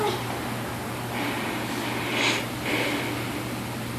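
The end of a cat's meow, then a quiet room with a few faint, short puffs of breath, the clearest about two and a half seconds in.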